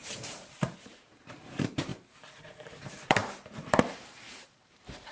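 Cardboard shipping box being slit along its tape and opened by hand: scraping and sharp knocks of the cardboard, the loudest two a little after three and three and a half seconds in.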